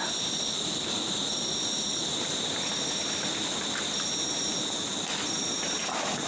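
Rainforest insect chorus of cicadas or crickets: a steady high-pitched drone with a pulsed call repeating about every second and a half.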